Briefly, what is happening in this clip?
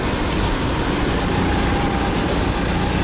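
SODI GT5R rental kart's 270 cc, 9 hp engine running hard on track, heard from the driver's seat under a steady rush of noise.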